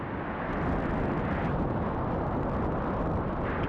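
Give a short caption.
Whitewater rapids rushing loudly close to the microphone as a kayak runs through them.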